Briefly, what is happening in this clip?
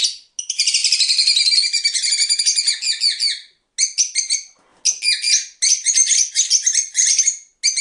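A flock of parrots chirping and chattering in rapid, high calls almost without pause, with a few brief lulls.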